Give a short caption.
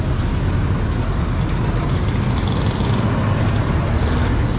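Street traffic: a steady low rumble of passing vehicle engines.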